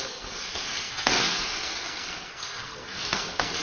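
Punches landing on a heavy punching bag: a few sharp thuds, the loudest about a second in, over the steady background noise of a busy gym.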